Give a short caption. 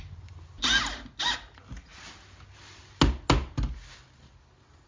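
Milwaukee Fuel cordless drill/driver run in several short bursts.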